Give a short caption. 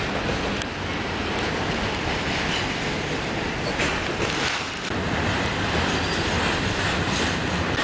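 Freight train passing close by: CSX diesel locomotives go by first with a heavy low engine sound. A string of autorack cars follows, their wheels clattering over the rails with brief high-pitched squeals.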